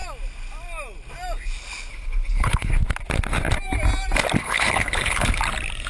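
Water splashing and bubbling against a GoPro camera as it is dipped below the sea surface, a dense run of irregular splashes and rushes starting about two and a half seconds in. Before that, several short high calls that rise and fall in pitch.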